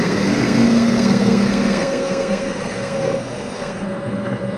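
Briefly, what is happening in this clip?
Bridgeport milling machine running with an end mill cutting into a metal bar.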